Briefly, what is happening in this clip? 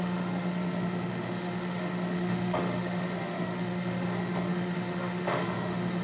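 Clausing Colchester 13 x 40 geared-head lathe running under power at 570 RPM, a steady hum with a whine from the headstock gearing.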